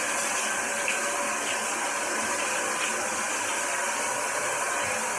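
Shower water running steadily, a continuous even hiss as a large dog is rinsed in a shower stall.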